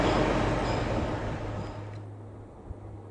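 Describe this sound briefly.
LMS Jubilee class 4-6-0 steam locomotive running slowly through station pointwork towards the listener, hissing steam.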